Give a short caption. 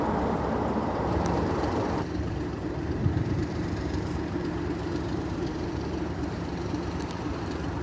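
Class 37 diesel locomotives idling with a steady hum.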